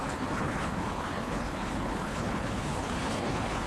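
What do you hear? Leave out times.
Steady noise of a running car, with the weight low down and no distinct events, from the 2005 BMW 745Li.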